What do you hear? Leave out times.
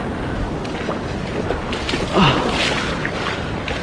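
Small waves washing onto a sandy beach, with wind on the microphone.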